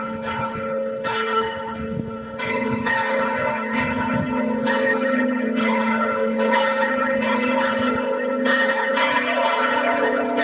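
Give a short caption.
Church bells ringing a peal: several bells struck over and over, their long ringing tones overlapping.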